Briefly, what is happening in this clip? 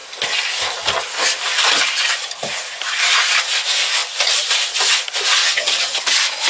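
Hand work on damp earthen clay walls: scraping, rustling and light tapping of a stick and hands on the clay.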